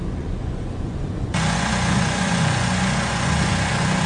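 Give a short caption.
LC-130 Hercules turbine engine noise running steadily on the ice: a held whine made of several steady tones over a dense low rumble.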